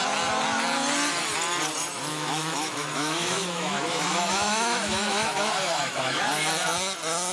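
Several small nitro engines of 1/8-scale RC off-road buggies screaming at high revs, the pitches of the different cars overlapping and rising and falling as they throttle through corners and over jumps.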